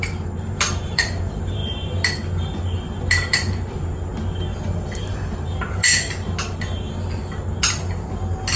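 A metal spoon clinking and scraping against glass bowls as dry powder is scooped and mixed, in scattered single clinks with a short ring, one much louder clink about two-thirds of the way through and a quick run of clinks at the end.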